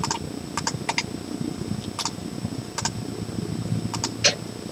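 A handful of faint, irregular computer mouse clicks.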